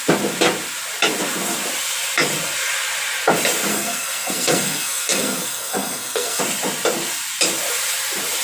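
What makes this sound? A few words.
spatula stirring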